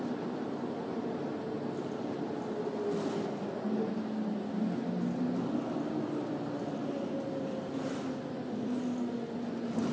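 Bus engine and drivetrain running as the bus drives along, heard from inside the cabin over steady road noise. The engine's pitch rises and falls with the gear changes. Three brief hisses cut through it.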